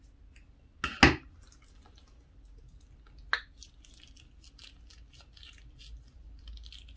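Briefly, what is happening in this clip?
Scissors snipping the tip off a plastic piping bag.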